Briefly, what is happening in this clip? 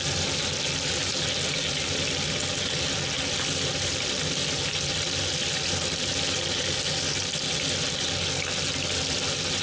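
Karaage pieces deep-frying in hot oil in a small pot, a steady, even sizzle.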